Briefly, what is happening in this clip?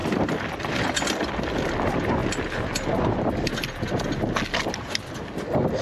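WaltX Dune 1 fat-tyre bicycle rolling fast downhill on a rough dirt and gravel track: a steady tyre rumble and crunch, with the bike rattling and clicking over stones.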